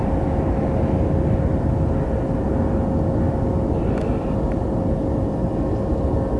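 Jet engines of an Airbus A330-200 on final approach: a steady, low rumble with a faint steady hum.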